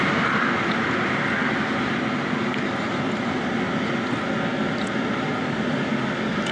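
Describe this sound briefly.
Steady rumbling background noise, with a few faint clinks of a metal spoon and fork against a plate.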